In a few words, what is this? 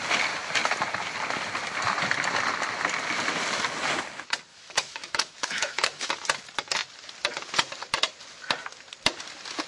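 machete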